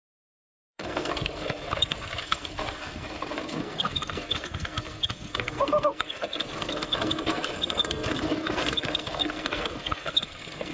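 Marin San Quentin 1 mountain bike going down a rough dirt trail, its tyres, frame and drivetrain rattling and clattering over the bumps. It opens with about a second of silence.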